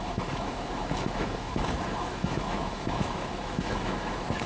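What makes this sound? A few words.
footsteps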